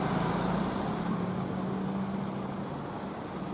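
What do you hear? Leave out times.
Roadside traffic.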